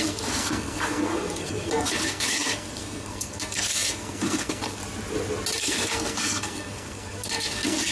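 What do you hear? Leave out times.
A spoon stirring and scraping around a large metal pot of vegetables, masala and curd, in irregular strokes, over the hiss of the food frying on the fire.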